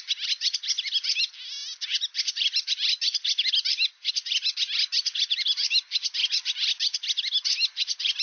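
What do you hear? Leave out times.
Barn swallow singing: a fast, continuous twittering of high chirps.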